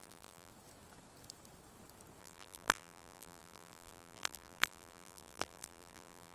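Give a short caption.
Wood fire crackling: a few scattered sharp pops over a steady low hiss.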